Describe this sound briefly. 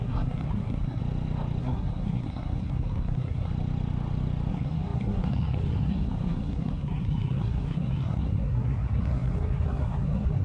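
Yamaha Tracer 9 GT's three-cylinder engine running on the move.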